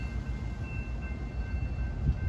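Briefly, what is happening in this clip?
Railroad crossing signal bells ringing steadily, a repeating multi-toned ding over lowered gates as a train approaches.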